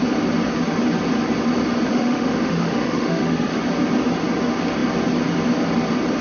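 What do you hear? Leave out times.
A steady low machine hum.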